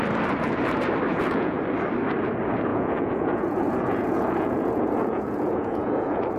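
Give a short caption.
Jet noise from a pair of twin-engine F/A-18 Hornet fighters flying low past: a loud, steady roar.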